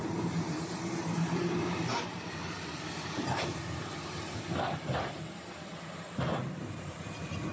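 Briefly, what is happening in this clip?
Komatsu PC350-7 excavator's six-cylinder diesel engine running, its note rising and falling as the machine works its boom and arm.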